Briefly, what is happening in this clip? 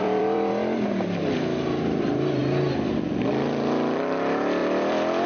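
Autocross race car engines revving hard on dirt. The pitch climbs through each gear and drops back on every shift or lift.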